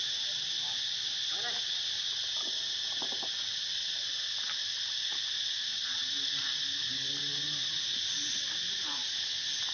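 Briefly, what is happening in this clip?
Insect chorus droning steadily at a high pitch, several fixed tones layered together without a break.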